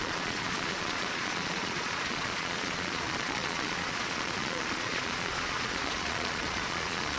Fontaine square Louis XIII Paris
Place des Vosges - Paris
Square Louis XIII
6 April 2011, 13:55